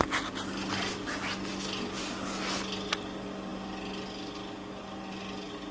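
A steady low hum, with faint clicks and rustling as a homemade propane spud gun is handled and aimed; a sharp click comes about a third of half a second in.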